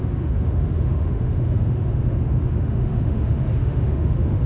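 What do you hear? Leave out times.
Steady low rumble of road and engine noise heard from inside a car cabin while driving at highway speed.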